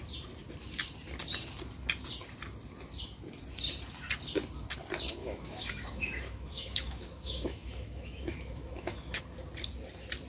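Close-up chewing and lip-smacking of someone eating bamboo-shoot salad and fresh leaves by hand, with many short wet clicks and smacks.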